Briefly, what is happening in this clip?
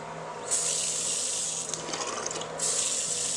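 Bathroom sink faucet turned on.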